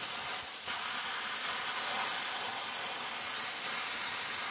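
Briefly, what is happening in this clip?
Bestarc CUT55XP plasma cutter cutting steel plate.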